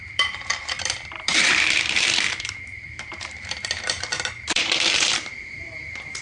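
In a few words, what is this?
spatula and shells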